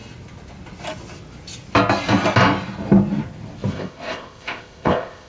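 Scattered clicks and knocks with a louder scraping clatter about one and a half to two and a half seconds in: the plastic and sheet-metal case of a Dell OptiPlex GX620 desktop being handled as its side panel is unlatched and opened.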